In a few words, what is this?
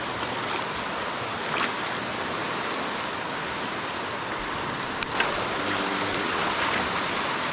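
river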